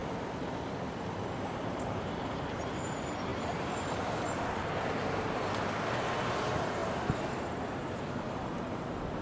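Dense city road traffic: a steady wash of car engines and tyre noise, with a single short click about six and a half seconds in.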